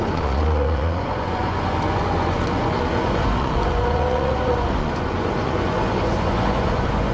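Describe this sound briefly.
Interior of a moving city bus: a steady low engine drone with road noise, and a thin whine that rises and falls as the bus changes speed.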